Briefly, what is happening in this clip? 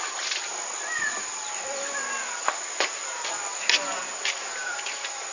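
Steady high-pitched insect drone, with scattered short chirping calls from chickens and a few sharp clicks.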